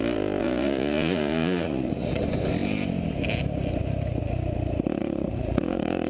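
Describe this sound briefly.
Yamaha YZ250F single-cylinder four-stroke motocross engine ridden hard, revving up and dropping back over and over as the rider works the throttle and gears.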